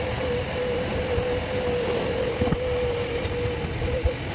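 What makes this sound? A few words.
vacuum cleaner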